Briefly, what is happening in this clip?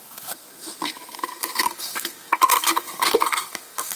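Screwdriver turning the plastic lock fittings in the side of an IKEA Hauga drawer, tightening them onto the screws that come through: irregular small clicks and scrapes of plastic, metal and board, with some handling of the panel.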